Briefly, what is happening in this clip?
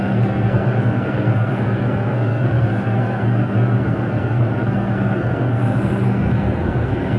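New York City Subway R142 train rolling slowly past.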